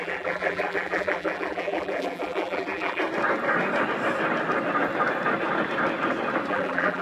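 Garden-scale model steam locomotive running along its track with a fast, even rhythmic beat, which grows louder a little over three seconds in.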